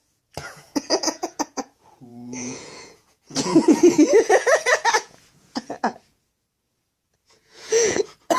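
A man laughing hard in several bouts, breaking into coughs and gasping breaths between them.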